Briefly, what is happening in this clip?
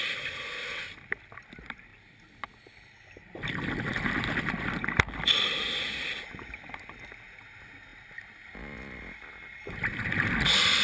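Scuba diver breathing through a regulator underwater.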